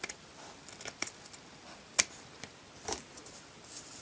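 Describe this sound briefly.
Steel scissors snipping through thin felt, a quiet run of irregular snips and clicks with short pauses between cuts.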